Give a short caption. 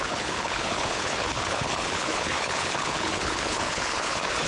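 Heavy rain hissing steadily on the river surface and bank vegetation.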